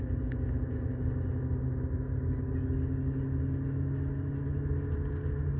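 Ford Escort XR3i 1.8 16v's four-cylinder engine running steadily at speed on a race track, heard from inside the car, its pitch holding fairly even.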